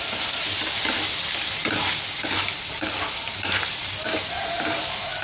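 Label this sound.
frying food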